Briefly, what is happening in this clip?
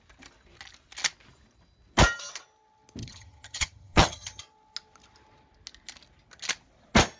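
Gunfire on a cowboy action shooting stage.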